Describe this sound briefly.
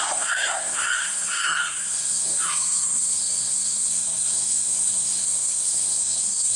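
Steady, high-pitched drone of a cicada chorus.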